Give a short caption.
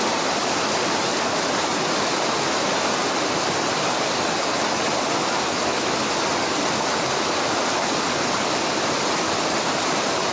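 Mountain stream rushing over rocks and small cascades, a steady dense roar of water.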